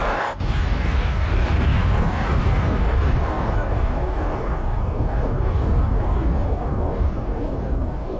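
Loud, deep rumbling noise that starts abruptly out of silence, with a brief pitched sound in its first half second, then continues steadily and fades slightly near the end.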